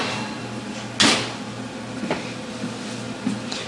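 A disposable aluminium foil pan being handled and set down on a counter: a sharp rattling crinkle at the start and another about a second later, then a few lighter ticks, over a faint low steady hum.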